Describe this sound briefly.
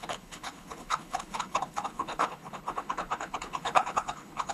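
Wooden stylus scratching the coating off scratch-art paper in runs of quick, short strokes.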